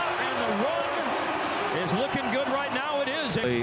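Live NBA game broadcast sound: a basketball bouncing on the hardwood court over voices and the murmur of the arena crowd.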